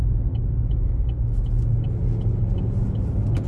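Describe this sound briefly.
Steady low rumble of a car driving at road speed, heard from inside the cabin.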